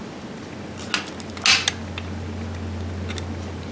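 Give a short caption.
Scattered small clicks and taps of a screwdriver and small metal parts being handled while the magazine-latch screws are taken out of a BRS-99 carbine.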